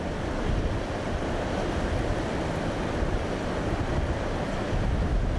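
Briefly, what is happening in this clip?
Steady rushing of flowing creek water, with wind rumbling on the microphone.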